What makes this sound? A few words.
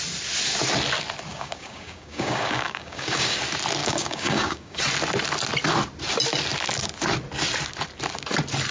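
slime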